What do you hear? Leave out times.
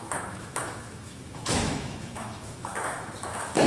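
Table tennis ball clicking off bats and the table in a rally.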